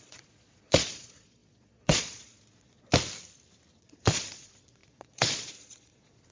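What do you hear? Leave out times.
Axe chopping into a tree trunk.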